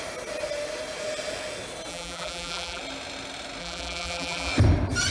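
Tire changer's pneumatic bead breaker hissing steadily as its blade presses into the tire sidewall, then a loud thump nearly five seconds in as the tire bead breaks loose from the rim.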